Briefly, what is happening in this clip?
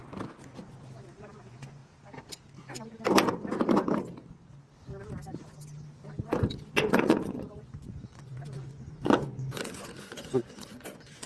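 Hands working metal pipe fittings and a plastic camlock hose coupling, with light clinks and scrapes, over muffled talk and a steady low hum.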